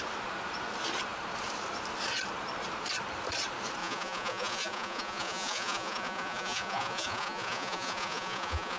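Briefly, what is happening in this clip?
Steel trowel scraping and tapping mortar onto the bricks of a brick stove: irregular short scrapes and knocks, a few longer scrapes among them.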